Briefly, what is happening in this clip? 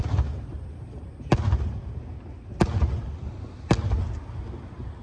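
Aerial firework shells bursting.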